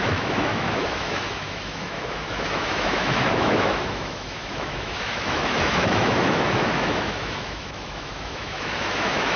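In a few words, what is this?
waves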